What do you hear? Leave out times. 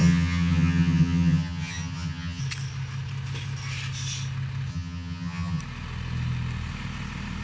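Hino dump truck's diesel engine running under load, revving up and down in steps and growing louder.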